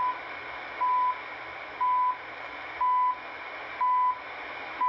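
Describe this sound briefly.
CHU time signal station on 7850 kHz shortwave, heard in AM over steady static.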